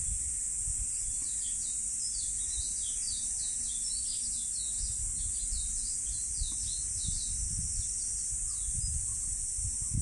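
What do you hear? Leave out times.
Summer cicadas droning steadily at a high pitch.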